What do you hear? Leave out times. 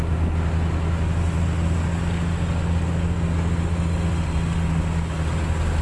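Heavy truck's diesel engine pulling a lowboy trailer at low speed.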